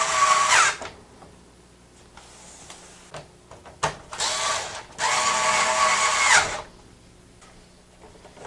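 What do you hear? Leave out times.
Cordless electric screwdriver backing screws out of an LCD monitor's plastic back cover.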